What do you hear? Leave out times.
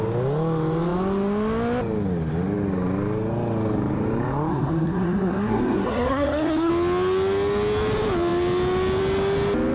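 Honda CBR650R inline-four with an Austin Racing slip-on exhaust.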